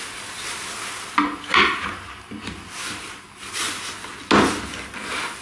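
A plywood mitre gauge being set down and shifted on a table saw's sliding table, its guide bar in an aluminium rail: a few sharp knocks and clacks, two close together and a stronger one later, with light rubbing between.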